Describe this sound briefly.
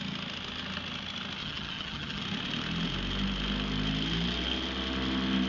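1971 Evinrude Sportwin 9.5 hp two-cylinder two-stroke outboard running in a tank of water.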